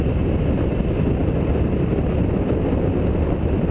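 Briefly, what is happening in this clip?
Motorcycle running steadily at road speed, its engine drone mixed with a steady wind rumble on a bike-mounted camera.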